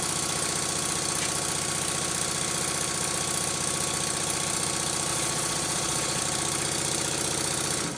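Stuart Double 10V twin-cylinder vertical model steam engine running fast on compressed air: a steady, rapid clatter of exhaust beats and moving parts, its knocks amplified by the workbench it stands on. About seven and a half seconds in it drops to a quieter level.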